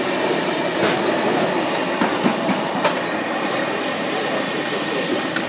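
Gas ring burner under an aluminium steamer pot running at full flame with a steady rushing noise, with a few light clinks about one, two and a half and three seconds in.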